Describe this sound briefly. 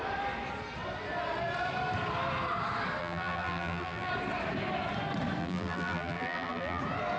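Basketballs bouncing on a hardwood gym floor amid steady chatter and calls of children and adults, echoing in the gym.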